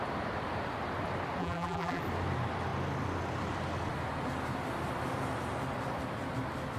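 Steady city traffic noise from road vehicles, with a low hum throughout.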